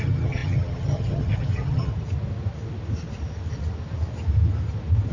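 Wind buffeting the microphone in an uneven low rumble, with faint footsteps and scratchy ticks on the pier's concrete deck.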